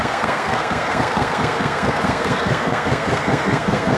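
Steady applause from many people clapping in a football stadium, as the players applaud the supporters at the end of the match.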